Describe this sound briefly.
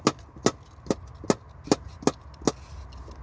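Kitchen knife chopping vegetables.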